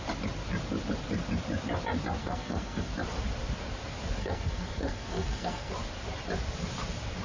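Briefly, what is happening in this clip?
Pigs grunting, from a sow lying in straw with her newborn piglets.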